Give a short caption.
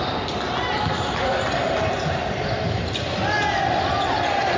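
Game sounds of a basketball being dribbled on a hardwood gym floor, with many short knocks of the ball and feet, under indistinct shouting and chatter from players and spectators, echoing in a large gym.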